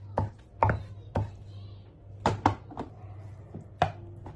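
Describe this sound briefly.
Knife chopping cooked beef on a wooden cutting board.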